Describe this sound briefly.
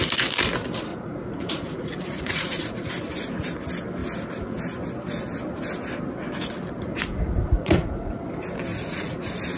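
Foil Magic: The Gathering booster pack wrapper being torn open and crinkled.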